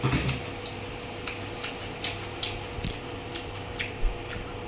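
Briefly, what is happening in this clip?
Eating by hand: fingers mixing rice on a plate and chewing, a run of small wet clicks over a steady low hum.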